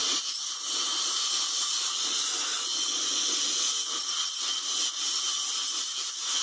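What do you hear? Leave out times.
NSK VARIOS ultrasonic scaler with a G8 tip running while scaling calculus off teeth: a faint, steady high hiss with a thin high whine.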